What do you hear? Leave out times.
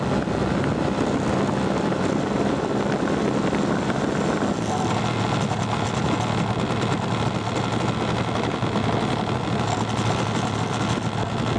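RC airplane's motor and propeller running right beside the microphone, heard from the iPod strapped to the airframe.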